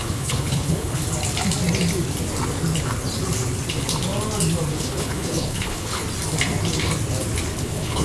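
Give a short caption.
Water running from the spouts of a stone wall fountain into its basin: a steady soft trickle with small drips and splashes throughout.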